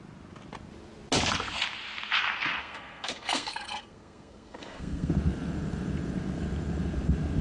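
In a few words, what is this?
rifle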